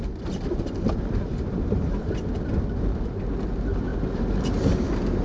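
Four-wheel drive vehicle driving slowly over a rough dirt track, heard from inside the cabin: a low rumble with scattered knocks and rattles.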